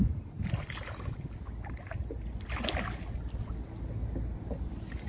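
Wind buffeting the microphone, with splashing from a small hooked bass thrashing at the water's surface as it is reeled in. The splashes come in short bursts about one and three seconds in.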